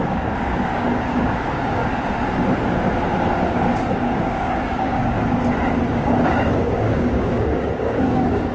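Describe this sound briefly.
Tsukuba Express electric commuter train running along the line, heard from inside the cab.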